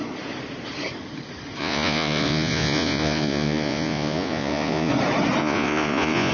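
Surf breaking on a sand beach on a choppy sea: a wash of noise that swells about one and a half seconds in and is loudest near the end as another wave breaks.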